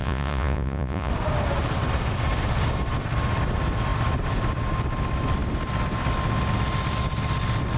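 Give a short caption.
A SAME tractor's diesel engine running steadily while the tractor drives along, with a thin, steady high whine carried along with it.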